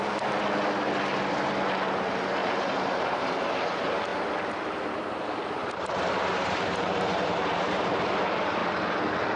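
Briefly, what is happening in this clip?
Two AH-64 Apache Longbow attack helicopters passing low overhead, the rotor blade chop and the whine of their twin turboshaft engines loud together.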